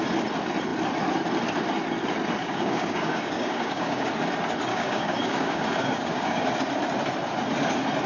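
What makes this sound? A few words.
steam roller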